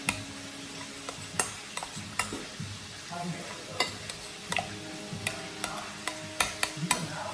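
A metal spoon stirring mashed potatoes in a stainless steel pot, clinking and scraping against the pot's sides in irregular sharp taps, the loudest near the end.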